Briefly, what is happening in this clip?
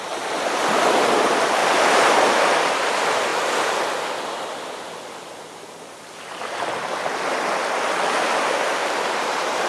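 Ocean surf.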